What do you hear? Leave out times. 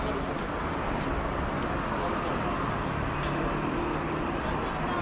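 Busy city street ambience: a steady traffic hum of passing cars, with passers-by talking.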